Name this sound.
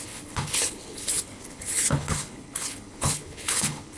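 spatula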